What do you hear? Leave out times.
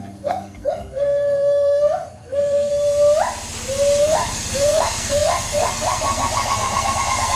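A whistled animal call.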